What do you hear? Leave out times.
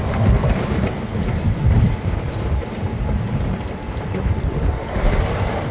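Open golf buggy driving along a paved path: steady low rolling noise of the cart with faint rattling, and wind buffeting the microphone.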